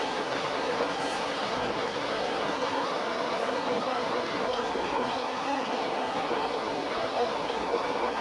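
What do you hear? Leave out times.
Steady hum and whir from the electrical and ventilation equipment of Taiwan Railways stainless-steel electric commuter trains at the platform, with a constant mid-pitched tone running through it.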